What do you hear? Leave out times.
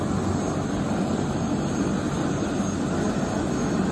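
Light helicopter running on the ground, engine and turning rotor making a steady rushing noise.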